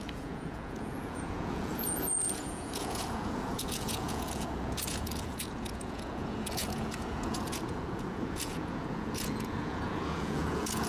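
Loose metal coins clicking and sliding against each other as a finger pushes through them in a small cardboard box, over the steady hum of road traffic.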